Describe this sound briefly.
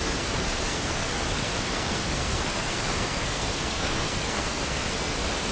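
Steady, loud static hiss spread evenly from low to high pitch, with no other sound on top of it.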